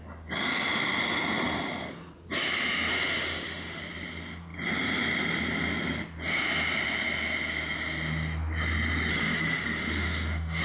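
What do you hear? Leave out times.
A man's slow, audible breathing while holding a seated forward fold.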